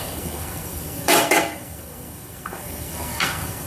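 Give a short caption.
Wooden spatula stirring masala paste in a pressure cooker, knocking sharply against the pot.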